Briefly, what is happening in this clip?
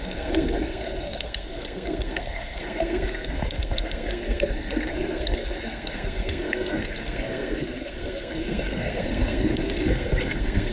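Water noise picked up by a camera held underwater.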